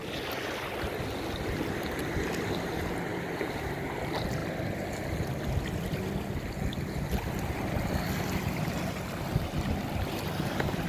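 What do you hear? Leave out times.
Small waves lapping and sloshing around a plastic kayak on open sea, with wind rumbling on the microphone.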